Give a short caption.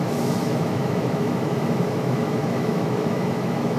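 Steady hum of a kitchen fan.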